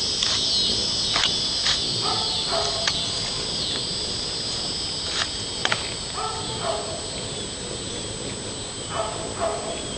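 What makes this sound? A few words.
hummingbird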